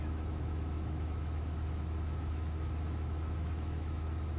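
Single-engine propeller light aircraft's engine and propeller droning steadily in flight, heard from inside the cockpit: a loud, deep, unchanging hum.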